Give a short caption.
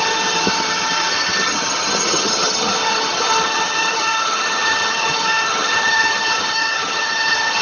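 CNC router spindle running at speed, its bit carving relief patterns into a wooden panel: a steady whine with several overtones over a continuous hiss of cutting.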